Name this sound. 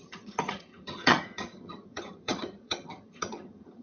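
desoldering pump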